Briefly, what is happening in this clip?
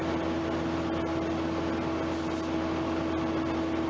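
Heavy bed truck's diesel engine running steadily under load while towing a cement bulker.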